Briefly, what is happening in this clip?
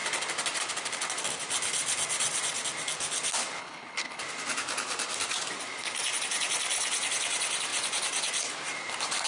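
Nail file rasping quickly back and forth across the tip of a flour-built false nail extension, shaping it, in long stretches with short pauses. Before the filing starts there is a single sharp click and a short scrape.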